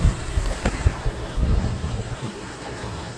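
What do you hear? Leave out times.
River water rushing steadily.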